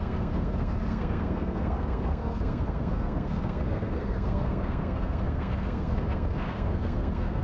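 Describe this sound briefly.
Wind rushing over the microphone of a moving road vehicle, with a steady engine hum underneath at constant speed.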